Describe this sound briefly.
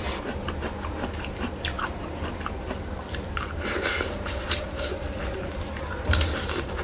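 Close-up eating sounds of whole marinated shrimp: shells crunching and cracking between the teeth with wet chewing, in irregular crisp clicks throughout.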